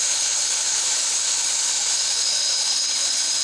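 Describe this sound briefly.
Electric cut-off wheel saw running unloaded at idle.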